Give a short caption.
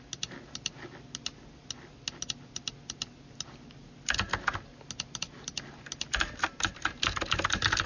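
Typing on a keyboard: scattered single keystrokes.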